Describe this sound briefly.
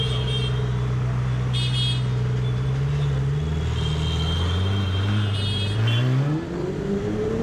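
Engines idling low in slow city traffic, with a few short horn beeps.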